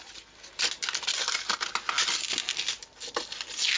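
Plastic blister pack on a cardboard backing card being opened by hand, crinkling and tearing in irregular bursts with short clicks. Near the end a metal ball chain clinks as it is pulled out of the pack.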